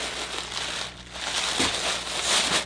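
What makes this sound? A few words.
paper mailer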